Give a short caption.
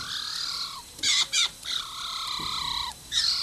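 Eurasian magpie calling in irregular bursts: harsh rasping chatter mixed with squeaky sliding notes, the sound of a tame young bird pestering and begging.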